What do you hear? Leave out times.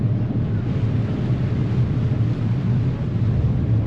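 Ferry engine running with a low, steady drone, together with the rushing of water churned up in the wake behind the stern.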